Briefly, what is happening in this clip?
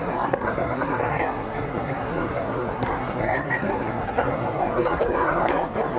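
Diesel locomotive running as it slowly pulls a passenger train into the station, a steady low rumble, with people's voices over it.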